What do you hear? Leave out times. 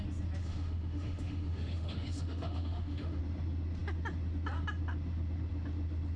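Passenger train carriage interior.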